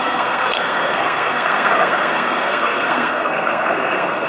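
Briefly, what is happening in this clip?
Steady rush and lapping of river water.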